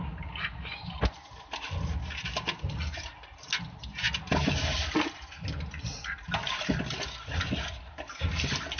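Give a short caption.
A hand splashing and rummaging in shallow water in a basin of live crabs, with irregular sharp clicks and scrapes of shells and legs throughout.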